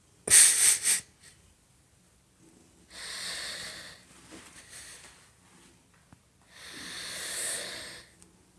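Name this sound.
breathing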